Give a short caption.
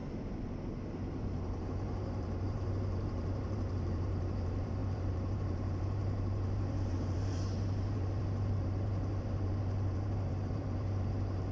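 Vehicle engine and tyre noise heard from inside a moving car: a steady low drone with constant road rumble.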